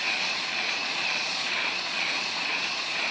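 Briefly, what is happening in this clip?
A few faint clicks.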